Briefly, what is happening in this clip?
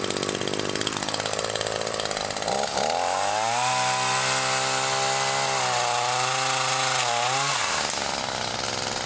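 Echo PAS-2620's 25.4 cc two-stroke engine driving a power pruner chain saw, revved up and down several times as it cuts through branches, dropping back toward idle between cuts.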